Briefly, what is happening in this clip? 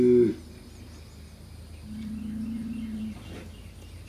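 Young Angus bull bellowing.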